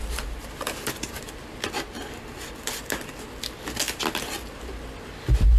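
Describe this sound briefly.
A cardboard book mailer being opened by hand: scattered crackles and tearing of packing tape and cardboard.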